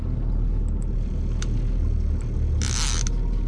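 Boat motor running steadily, a low drone, with a short hiss about two and a half seconds in.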